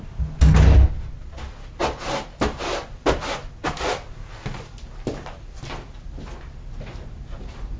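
Recorded everyday household noises: a heavy thump about half a second in, followed by a string of short knocks and scrapes that thin out over the next few seconds.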